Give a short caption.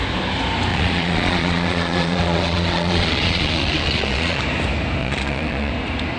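Road traffic passing on an adjacent street, a steady wash of car noise.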